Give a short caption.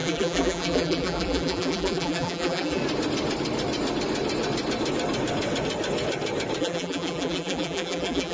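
Double-layer napkin folding machine running steadily under test: a loud, fast, even mechanical rattle of the folding and cutting mechanism.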